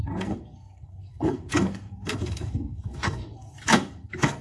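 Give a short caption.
A string of about six sharp metal clanks and knocks from hand tools and engine parts as a VW Beetle engine is worked loose for removal.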